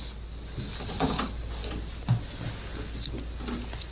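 Door knob turning and a door being opened by hand: a few sharp clicks and knocks, with a low thump a little past two seconds in, over a steady low hum.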